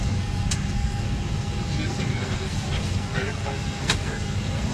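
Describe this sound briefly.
Airliner cabin noise: a steady, even low drone from the aircraft, with a thin steady tone above it. Passengers talk faintly in the background, and there are a few sharp clicks.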